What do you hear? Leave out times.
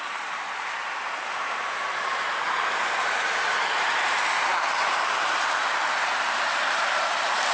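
Highway traffic noise from coach buses passing on a toll road.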